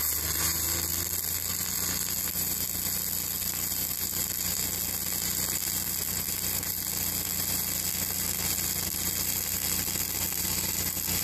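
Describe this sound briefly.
Self-shielded flux-core arc welding with Lincoln Innershield NR-233 5/64-inch wire.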